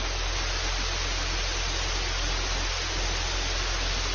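Loud, steady static hiss with a low hum underneath, unchanging throughout: electrical noise on the audio feed rather than a sound in the room.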